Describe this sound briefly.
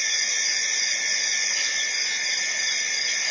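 Steady, high-pitched night insect chorus of crickets calling continuously at the waterhole.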